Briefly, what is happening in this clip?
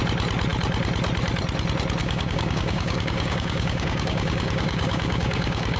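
A small engine running steadily with a fast, even chugging beat, powering a miniature well-drilling rig and its water pump.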